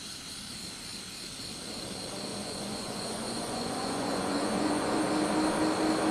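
Two cooling fans in a battery case spinning up, their hum and rush of air rising in pitch and loudness from about two seconds in, as the thermostatic fan controller reacts to heat on its thermocouple.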